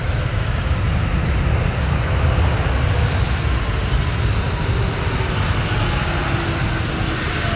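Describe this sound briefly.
Airbus A321neo turbofan engines on the landing rollout and while taxiing.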